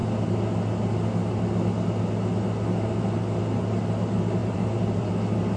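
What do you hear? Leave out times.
Steady low hum with an even hiss and no distinct events: indoor room background noise.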